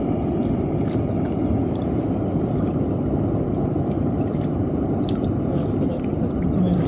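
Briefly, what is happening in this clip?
Water: a steady low rush with scattered small drips and splashes.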